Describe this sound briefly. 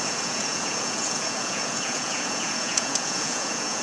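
Steady outdoor background noise: an even hiss with a faint, constant high-pitched whine over it and a few faint ticks.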